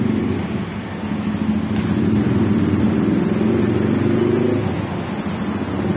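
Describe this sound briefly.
Street traffic: motor vehicle engines running and passing.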